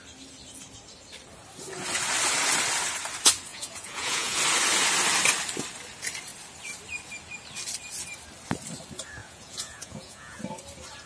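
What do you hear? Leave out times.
Small birds chirping now and then, over footsteps and rustling in dry leaf litter and undergrowth.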